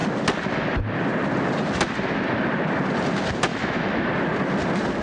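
A handgun fired repeatedly at watermelons, which burst apart: a steady loud rush of noise with a sharp crack about every second and a half.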